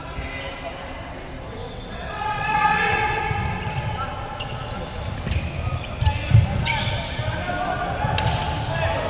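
Floorball game in a large indoor hall: players shouting and calling out, with sharp knocks of sticks and the plastic ball, the loudest a couple of knocks around the middle. A steady high tone starts near the end.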